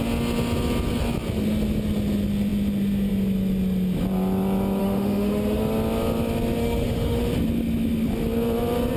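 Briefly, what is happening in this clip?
Sport motorcycle engine heard from onboard at speed, over heavy wind rush.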